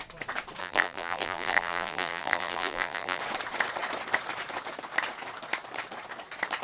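A crowd clapping: many hands applauding together, swelling about a second in and thinning out near the end, with some louder single claps standing out.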